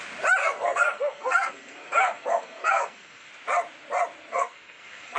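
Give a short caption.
Small dogs barking.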